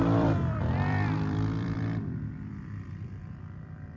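Two Can-Am ATVs accelerating hard off a drag-race launch, their engines revving with pitch rising and falling. A little past two seconds in, the engine sound drops away sharply, leaving a fainter hum that fades.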